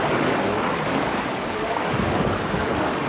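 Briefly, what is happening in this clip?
Lake water lapping and splashing around a paddled kayak, with wind rumbling on the microphone in gusts.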